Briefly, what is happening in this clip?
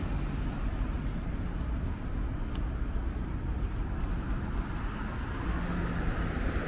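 Street traffic going past: cars passing by.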